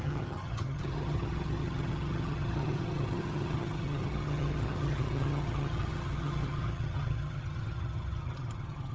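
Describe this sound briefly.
Honda Super Cub C125's single-cylinder four-stroke engine and exhaust running as the bike rides, the engine note rising and falling with the throttle.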